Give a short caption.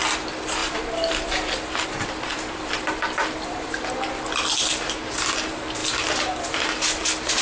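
Several people chewing, biting and smacking their lips while eating by hand, with scattered small crunches and clicks of food being handled. A faint steady hum runs underneath.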